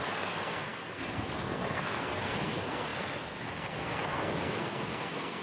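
Waves breaking and washing up a pebble lakeshore, a steady rushing that swells and eases, with wind buffeting the microphone.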